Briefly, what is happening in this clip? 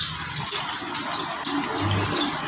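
Tap water running and splashing into a stainless-steel sink as hands are rinsed under the stream, with a few light knocks.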